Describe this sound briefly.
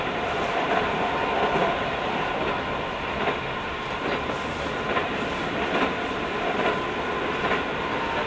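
Interior running noise of a Keio 5000 series electric train car at speed: steady rumble with a constant high hum and regular clicks of the wheels over rail joints.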